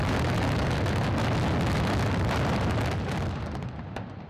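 Apartment block collapsing in an explosive demolition: a loud, continuous rumble with many sharp cracks through it, beginning to die away about three seconds in.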